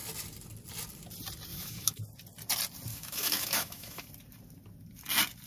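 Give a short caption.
A knife slicing raw tuna on a plastic cutting board, with a disposable plastic glove crinkling, over a low steady hum.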